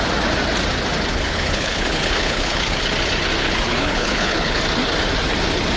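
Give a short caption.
A convoy of police vehicles, Isuzu D-Max pickups and SUVs, driving slowly past.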